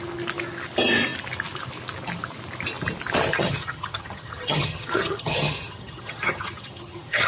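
A metal ladle stirring thick vegetable curry in a pressure-cooker pot, with wet sloshing of the gravy and a few knocks and scrapes of the ladle against the pot. The loudest knocks come about half a second in and near the end.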